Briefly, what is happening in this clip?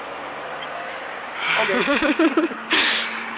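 Road traffic at night.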